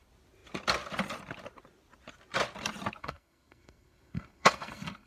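Cardboard-backed plastic blister packs rustling and scraping as they are pulled out of a cardboard case. There are four bursts of handling noise, each under a second.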